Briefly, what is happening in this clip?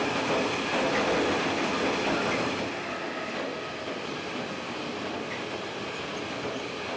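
Long freight train of covered hopper wagons rolling past, with a steady rumble and clatter of steel wheels on the rails.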